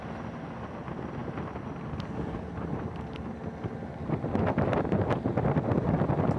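Road and engine noise of a moving vehicle heard from inside, with wind buffeting the microphone at the side window. It turns louder and gustier, with crackling, about three and a half seconds in.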